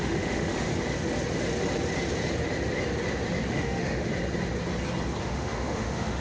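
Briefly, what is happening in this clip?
CN freight train rolling past, its diesel locomotives running and steel wheels squealing thinly and clacking over the rails.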